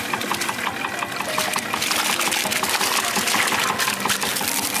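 Seawater pouring and dripping off a trap net as it is hauled up out of the water over the boat's side. Under it, a small engine runs steadily with a fast, even beat of about five ticks a second.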